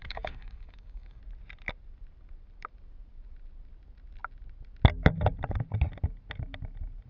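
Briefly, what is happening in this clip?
Irregular knocks and clicks as an action camera in its housing is handled and settled into a glass aquarium.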